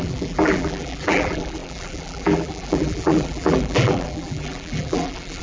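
Handheld eraser wiped across a whiteboard in about eight short, irregular rubbing strokes.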